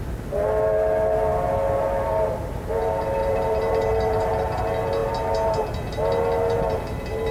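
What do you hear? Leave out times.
Steam locomotive chime whistle blowing a chord in four blasts, long, long, short, long: the grade-crossing signal. A steady hiss sits underneath throughout.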